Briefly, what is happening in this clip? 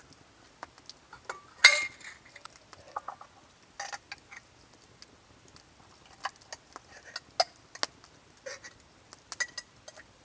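Glass mason jar, its metal lid and a spoon clinking and scraping as the jar is opened and food is spooned from it into a metal cook pot.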